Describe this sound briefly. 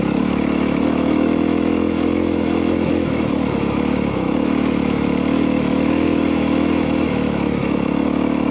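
Honda CRF250R's single-cylinder four-stroke engine running under way on a dirt trail, its pitch rising and falling again and again as the throttle is opened and closed.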